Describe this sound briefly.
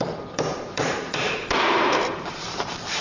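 Hammer tapping a tongue of an OSB building-form panel into its slot.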